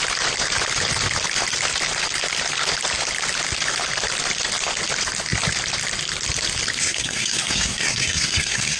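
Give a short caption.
Rain imitated without water by many people with their hands, a dense patter of snaps, taps and rubbing like falling rain.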